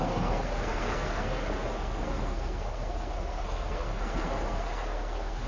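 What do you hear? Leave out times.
Small sea waves washing onto the shore, the sound swelling and easing several times.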